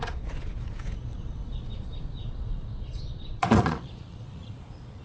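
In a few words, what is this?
door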